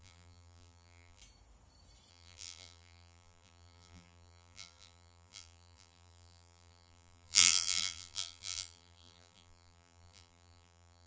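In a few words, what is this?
cleaning rod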